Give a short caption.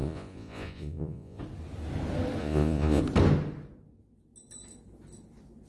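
Wooden wardrobe sliding door running along its track, getting louder.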